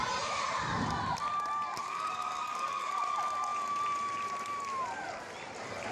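A crowd of children cheering and shouting, with one voice holding a long high cry for about three and a half seconds.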